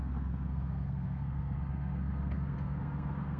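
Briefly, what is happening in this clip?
Road vehicles driving over a railroad crossing.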